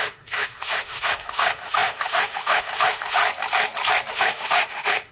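Peeled cucumber being grated by hand on a flat metal grater with punched teeth: quick, even rasping strokes, about four a second, which stop about five seconds in, with a couple more just before the end.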